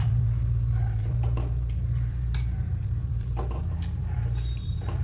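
Metal spatula stirring chunks of vegetable through thick milky curry in a pan: wet squishing with scattered light scrapes and clicks. Under it runs a steady low hum.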